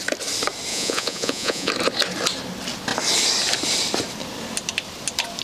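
Clicks, knocks and handling noise as an infrared curing lamp on its stand is grabbed and swung into position, with a brief rustle about three seconds in.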